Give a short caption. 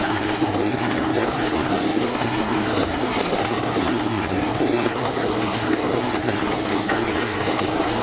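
Military helicopter hovering low, its rotor and engines making a loud, steady noise.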